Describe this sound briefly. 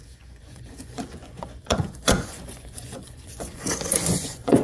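Hand tools and gloved hands working on a hose clamp and coolant hose: locking pliers and pliers clicking and clinking against metal, with rubbing and scraping.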